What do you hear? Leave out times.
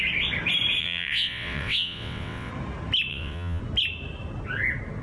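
Red-whiskered bulbul singing.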